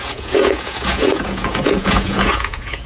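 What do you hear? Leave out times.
Hard ice being bitten and crunched between the teeth.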